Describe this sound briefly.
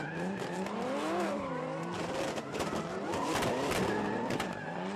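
Drift cars' engines revving hard, their pitch swinging up and down as the throttle is worked, with rapid exhaust crackles and pops and the screech of tyres skidding sideways.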